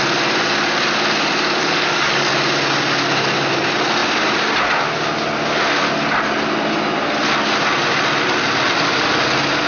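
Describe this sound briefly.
Tracked wood chipper with a 400 hp John Deere diesel engine running under load while chipping logs and blowing chips out of its discharge chute: a loud, steady noise of engine and chipping.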